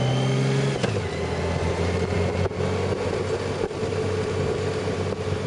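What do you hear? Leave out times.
Honda Gold Wing motorcycle accelerating, heard from the passenger seat.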